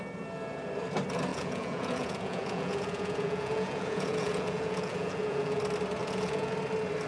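A Kubota compact tracked machine's diesel engine running under load, stripping dirt, with a steady, slightly wavering hydraulic whine over the engine drone. A single knock sounds just under one and a half seconds in.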